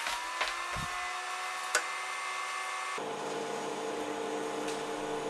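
HP 8753ES network analyzer switched on: a click, then a hum whose tones rise in pitch as it spins up and settle within about a second, with another click around one and a half seconds in. About three seconds in, a lower, fuller steady hum sets in.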